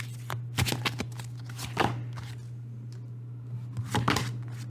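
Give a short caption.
A tarot deck being shuffled and handled.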